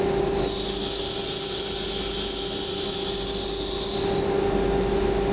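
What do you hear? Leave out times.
CNC router running steadily, a constant whine over a hiss of machine noise.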